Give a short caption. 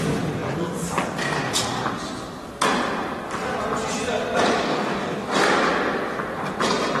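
Tennis ball struck by rackets and bouncing on an indoor court.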